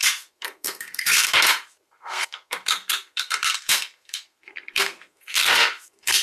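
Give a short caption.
Small magnetic balls clicking and clattering as they snap onto one another, in irregular runs of sharp clicks with short pauses between.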